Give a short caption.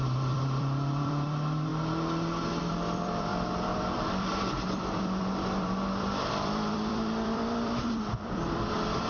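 Toyota MR2 SW20's turbocharged inline-four heard from inside the cabin, pulling hard on track.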